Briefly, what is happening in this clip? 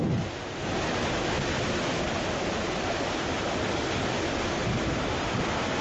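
Hurricane wind blowing hard.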